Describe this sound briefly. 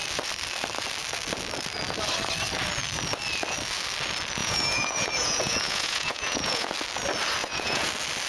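Many fireworks and firecrackers going off in a dense, continuous crackle of bangs, with short high whistles that fall in pitch.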